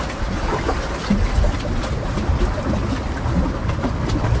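Steady wash of seawater among concrete breakwater tetrapods, with a low wind rumble on the microphone and a few faint small clicks.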